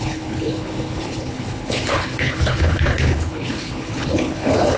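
Shredded chicken and tomato masala frying softly in a pan, with a few light clicks of a wooden spatula against the pan in the middle and a louder scrape near the end.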